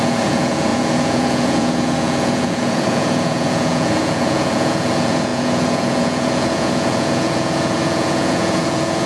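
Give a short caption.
Piper Archer II's four-cylinder Lycoming engine and propeller at full takeoff power, heard from inside the cockpit: a loud, steady drone through the takeoff roll, liftoff and initial climb.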